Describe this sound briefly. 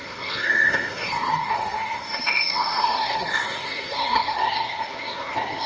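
Several woodland songbirds calling and singing at once.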